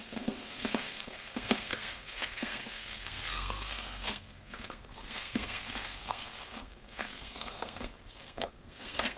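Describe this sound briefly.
Gold foil crinkling and crackling under fingers as it is pressed onto slime, in scattered small crackles.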